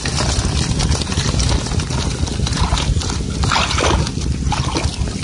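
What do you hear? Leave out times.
Wet rustling and quick pattering of small fish and shrimp being shaken and picked out of a fine-mesh net into a wicker basket, with many short, sharp clicks over a steady low rumble.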